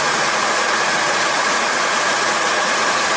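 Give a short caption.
Kubota ER470 four-row combine harvester running steadily: its diesel engine and machinery make an even mechanical noise with a few steady whining tones over it.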